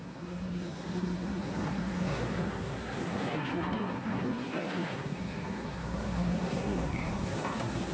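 CASE crawler excavator's diesel engine running under load, with knocks and clatter of metal on broken masonry and a couple of short high squeals near the end.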